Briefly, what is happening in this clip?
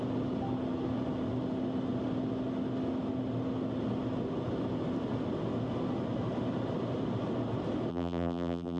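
BMW 130i's straight-six engine droning steadily at Autobahn speed, heard inside the cabin under a constant rush of wind and tyre noise.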